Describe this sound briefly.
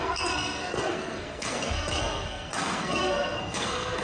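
Badminton rallies in a large, echoing gymnasium: repeated sharp cracks of rackets hitting shuttlecocks from several courts, with short high squeaks of indoor court shoes on the wooden floor and voices in the background.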